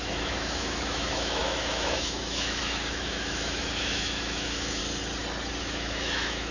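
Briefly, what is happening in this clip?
A 4 GPM pressure washer running steadily with a constant hum, its spray hissing against the metal of a compact track loader.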